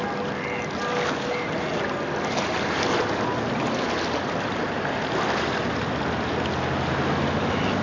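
Steady wash of wind and rippling lake water on a camcorder microphone, with a faint low hum coming in about halfway through.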